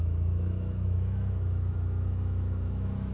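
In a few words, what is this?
UTV engine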